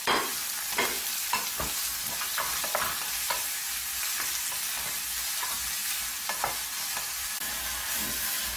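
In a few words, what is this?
frying vegetables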